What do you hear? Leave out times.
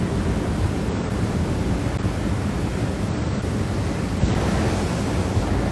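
Hot air balloon's propane burner firing, a loud steady rushing noise.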